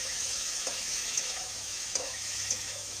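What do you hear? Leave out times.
Potatoes, drumstick pieces, tomato and green chillies frying in hot oil in a pan.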